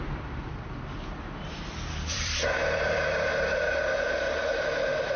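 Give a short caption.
Compressed air hissing through a tyre changer's pneumatic bead breaker as it is worked on a motorcycle wheel.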